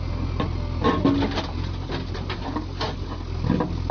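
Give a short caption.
JCB 3DX backhoe loader's diesel engine running steadily while the backhoe bucket digs into stony ground, with irregular knocks and scrapes of rock against the steel bucket.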